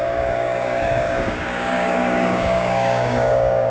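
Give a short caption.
Nireeka Revenant e-bike's 1000 W electric motor whining steadily under way.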